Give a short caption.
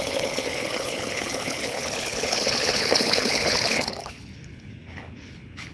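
Water running from a plastic tap into a rice-cooker pot of uncooked rice, filling the pot to rinse the rice.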